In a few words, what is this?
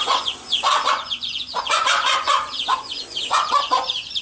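chicken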